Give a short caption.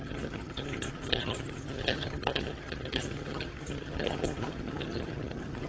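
City street ambience: a steady hum of traffic and city noise.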